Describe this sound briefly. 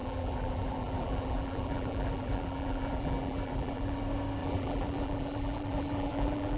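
A 1946 Chevrolet 2-ton truck's inline-six engine pulling a heavy load, heard from inside the cab over road noise.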